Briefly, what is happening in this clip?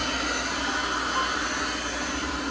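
Several robot vacuums running together on carpeted stairs, a steady whir of motors and suction.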